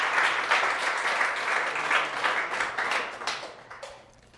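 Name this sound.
applause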